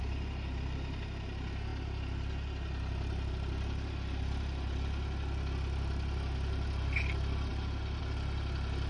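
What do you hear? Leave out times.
Eicher tractor's diesel engine running steadily as the tractor pulls a rotavator through a flooded paddy field. The engine grows louder as the tractor comes closer.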